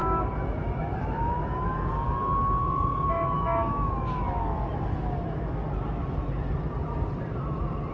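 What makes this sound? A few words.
boat horn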